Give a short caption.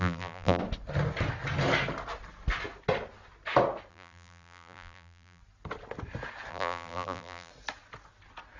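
A cat pawing at and pushing a cardboard box across a tiled floor: irregular knocks, thuds and scrapes of the box, with two short quieter pauses.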